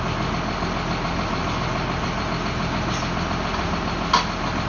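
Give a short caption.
Supreme vertical feed mixer wagon and the engine driving it running steadily at close range.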